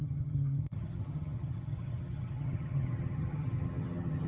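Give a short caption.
1962 GMC panel truck's original 305 V6 engine running as the truck drives along the road.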